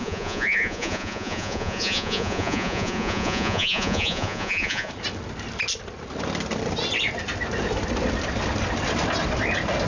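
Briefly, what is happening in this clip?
A flock of cage birds, mainly budgerigars, chattering with many scattered short high chirps, and wings fluttering as birds flit about.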